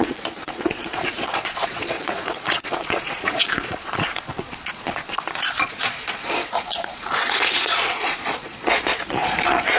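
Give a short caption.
Close-miked eating of braised pork trotter: wet biting, gnawing and chewing with many short lip smacks and clicks.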